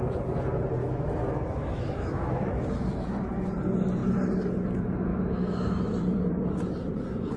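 A steady engine drone, its pitch stepping higher about halfway through.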